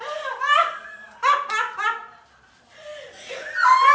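People laughing in several short bursts, with a loud, higher peal of laughter near the end.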